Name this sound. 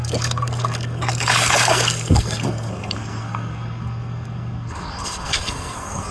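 water splash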